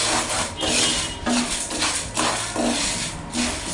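Wooden spatula stirring dry urad dal in a nonstick frying pan: the grains rattle and scrape across the pan in repeated sweeping strokes as the lentils are dry-roasted to brown.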